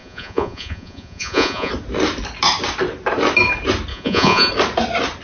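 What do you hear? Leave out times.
Scattered light clicks and taps of chopsticks and spoons against ceramic bowls, with chewing, as two people eat a meal.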